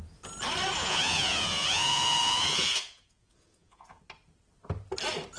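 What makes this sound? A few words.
power drill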